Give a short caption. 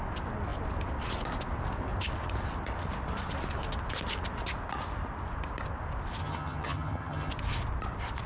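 Pickleball rally.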